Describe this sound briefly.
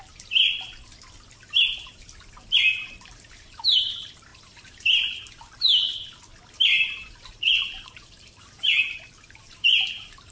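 Brazilian tanager (Ramphocelus bresilius) calling.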